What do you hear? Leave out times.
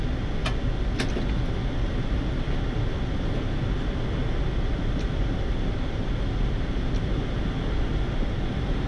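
Steady cockpit noise of a Boeing 787-8 on approach: a constant rush of air with a low hum underneath.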